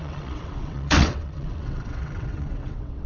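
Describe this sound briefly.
Class 121 'Bubble Car' diesel railcar's underfloor diesel engines running steadily, heard from on board.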